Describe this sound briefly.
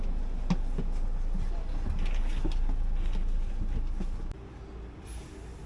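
Coach bus running, heard from inside the cabin as a steady low engine rumble with a few sharp knocks as passengers board.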